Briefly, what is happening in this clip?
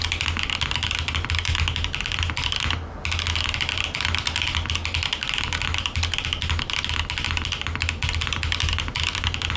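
Continuous fast typing on a Musashi TKL custom mechanical keyboard with Tribosys 3204-lubed Vertex V1 switches in an aluminium plate: a dense run of keystrokes, broken by a few short pauses.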